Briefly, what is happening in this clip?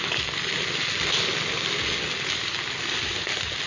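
Whole fish grilling in a wire basket over a clay charcoal stove: a steady sizzle with scattered sharp pops and crackles.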